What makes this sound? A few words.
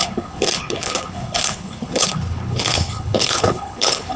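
chewing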